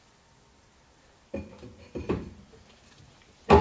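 A VW Golf 3's rear brake drum being set back onto its greased axle stub: two short clunks about a second and a half and two seconds in, then a louder knock near the end.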